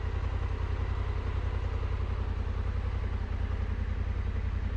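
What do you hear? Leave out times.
Adventure motorcycle engine idling steadily with the bike stopped, an even low pulsing rumble.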